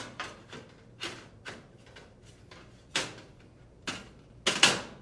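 Irregular sharp metallic clicks and knocks as a metal stop bracket is set against the range's sheet-metal side panel and a Phillips screwdriver engages its mounting screw; the loudest knock comes near the end.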